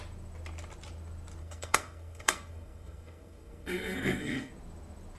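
A few computer keyboard keystrokes: a quick pair of clicks just after the start, then single clicks about one and a half and two seconds in, over a low steady hum. A short noisy sound comes about three and a half seconds in.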